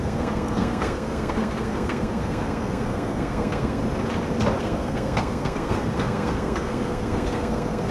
Escalator, Deak Ferenc Ter, Budapest - Escalator, Deak Ferenc Ter
The old escalators to the metro in Budapest are quite fast. The recording makes the escalator down to the minus one level audible, steps, voices.